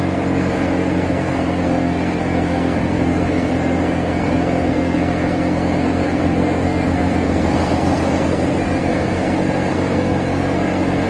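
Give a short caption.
Motorcycle engine running steadily at riding speed, a constant even hum with road and wind noise.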